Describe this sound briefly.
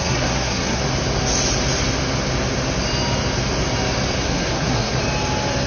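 A diesel passenger train stands at the platform with its locomotive idling in a steady low hum.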